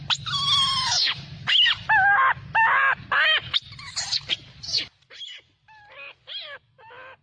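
Macaques, most likely rhesus, calling: a quick series of short, high, pitch-bending calls, each under half a second, which grow fainter in the last few seconds as a low background rumble drops away.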